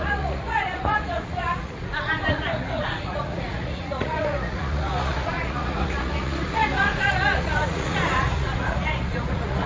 Sanzhong District, New Taipei City, Taiwan - SoundWalk, Traditional markets